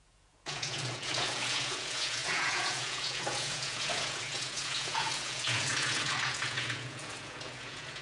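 Shower water running and spraying, starting abruptly about half a second in.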